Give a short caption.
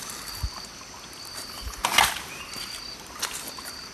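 Jungle ambience: insects keep up a faint, high-pitched pulsing chirp, with scattered rustles and clicks of footsteps on leaf litter.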